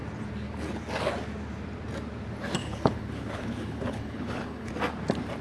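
A paper-faced sheet of glass mosaic tile being handled and pressed by hand into a wet thinset bed: rustling and scuffing, with a few small clicks, the sharpest about two and a half seconds in.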